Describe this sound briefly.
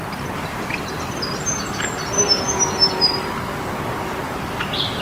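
Small songbirds calling.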